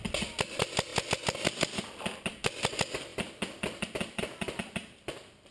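Paintball marker firing a rapid string of shots, about six a second for roughly two and a half seconds, then slowing to a few scattered shots.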